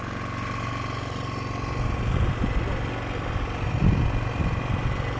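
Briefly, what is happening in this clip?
A fishing boat's engine running steadily.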